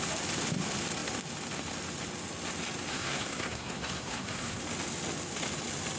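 Three TNT Morning Glory sparklers burning together with a steady fizzing hiss and crackle. A short thump comes about half a second in.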